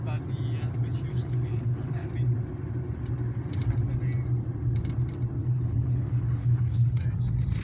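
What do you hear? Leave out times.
Steady low road drone of a car heard from inside the cabin while driving: engine and tyre noise at an even level.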